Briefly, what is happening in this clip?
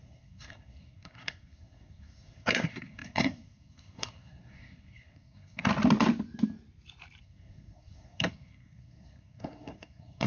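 Toy vehicles picked out of wet mud and dropped one after another into a plastic bucket.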